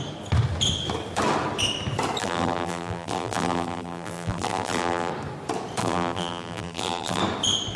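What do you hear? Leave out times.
A long squash rally on a glass court.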